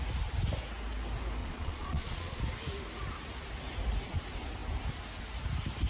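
Steady high-pitched insect chorus droning without a break, with a few soft low thuds near the end.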